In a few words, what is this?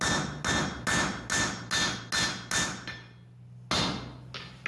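hammer and anvil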